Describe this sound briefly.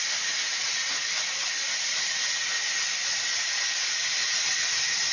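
Sawmill band saw running and cutting lengthwise through a log, a steady hissing whine that holds even throughout.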